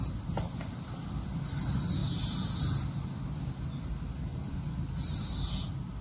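Aerosol spray-paint can hissing in separate bursts: a brief one at the start, a longer one of over a second about two seconds in, and another shorter one about five seconds in.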